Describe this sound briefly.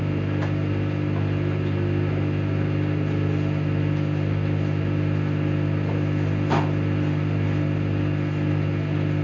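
Samsung EcoBubble front-loading washing machine running a wash cycle.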